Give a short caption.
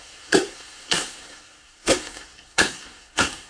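Machete chopping through green bamboo poles.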